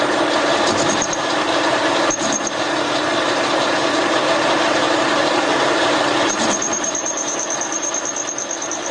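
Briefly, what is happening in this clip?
Metal lathe running.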